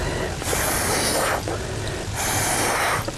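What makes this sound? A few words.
blowing air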